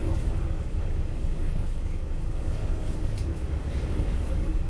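A moving passenger train heard from inside its carriage: a steady low running rumble of wheels on the rails, with a faint click or two partway through.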